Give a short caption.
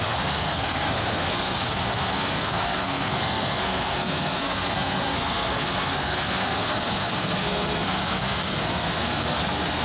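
Small garden waterfall: water pouring over stone ledges into a shallow pool, making a steady, even hiss.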